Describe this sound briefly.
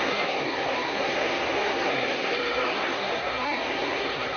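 Handheld hair dryer running steadily at full blow, drying wet hair.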